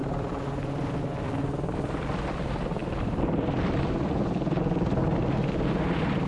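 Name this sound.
engine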